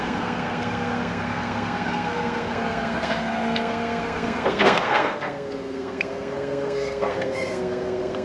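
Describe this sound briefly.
Forklift engine running steadily under load with a steady whine as the forks are raised.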